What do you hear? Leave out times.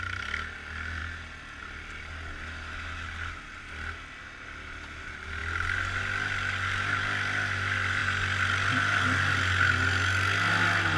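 ATV engine running under throttle, its pitch rising and falling.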